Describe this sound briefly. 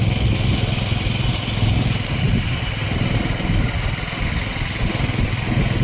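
Motorcycle engine running as the bike is ridden, a steady low rumble with wind on the phone's microphone.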